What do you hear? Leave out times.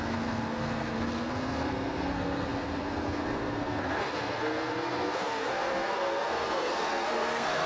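Gasser drag-race cars' engines at full throttle, the note climbing and dropping in steps through gear changes.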